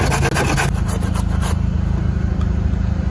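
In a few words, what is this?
grater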